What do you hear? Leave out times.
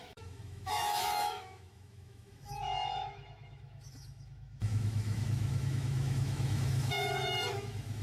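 Horn of a 2800 class freight locomotive sounding a long string of blasts, some short and some drawn out, several notes sounding together.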